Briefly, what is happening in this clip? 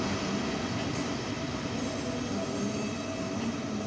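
Electric locomotive rolling along the platform track: a steady rumble of wheels on rails.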